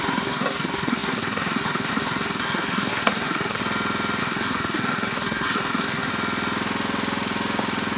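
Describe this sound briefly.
Small gasoline engine of a Split Fire 2265 hydraulic log splitter running steadily, with a few sharp knocks over it.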